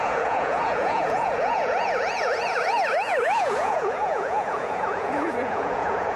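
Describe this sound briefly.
Emergency-vehicle siren in a fast yelp.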